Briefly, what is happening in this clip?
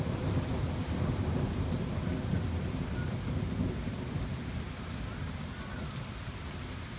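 Thunderstorm: a steady hiss of heavy rain falling, with two long, low rolls of thunder.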